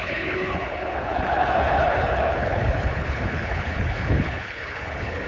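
Large stadium crowd of Urawa Reds supporters: thousands of voices blending into a steady din, dipping slightly about four and a half seconds in.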